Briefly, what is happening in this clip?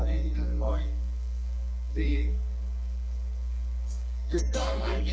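Steady low electrical mains hum under a man's speech, which comes in short phrases with pauses between them.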